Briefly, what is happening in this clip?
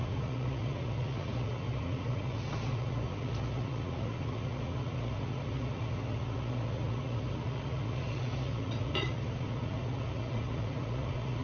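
Steady low mechanical hum of a kitchen appliance or fan.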